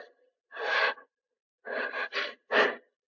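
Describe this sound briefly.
A person's wordless gasps.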